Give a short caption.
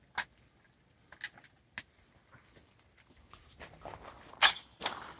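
A 12-gauge shotgun being loaded by hand: a few separate sharp metallic clicks.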